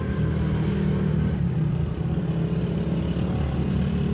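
Motor vehicle engine running steadily nearby: a low, even hum of road traffic.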